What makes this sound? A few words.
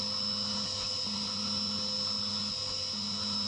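CNC mill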